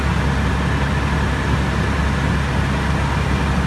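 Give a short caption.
Helicopter in cruising flight heard from inside the cabin: a steady low drone of the rotor and engine with a faint steady whine above it.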